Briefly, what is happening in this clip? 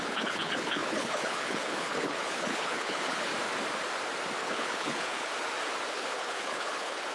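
Steady ocean surf mixed with wind on the microphone.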